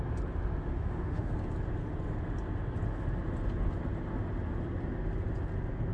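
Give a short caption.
Steady road and engine noise inside a moving vehicle's cabin: a constant low rumble that keeps an even level throughout.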